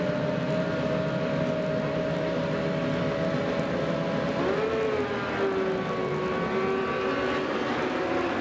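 A pack of superbike engines running together, with a sharp rise in engine pitch about four and a half seconds in as the bikes pull away on the warm-up lap.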